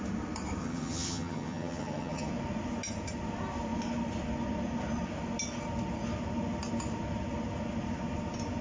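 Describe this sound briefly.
Kitchen cooking sounds: light clinks and taps of utensils against a frying pan and plate, two of them sharper, over a steady low hum.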